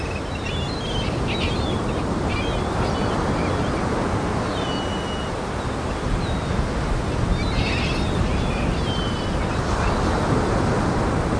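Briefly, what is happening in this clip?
Steady rush of waves and wind.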